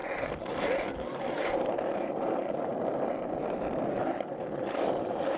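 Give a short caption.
Skateboard wheels rolling over asphalt.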